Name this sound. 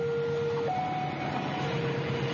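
level crossing alarm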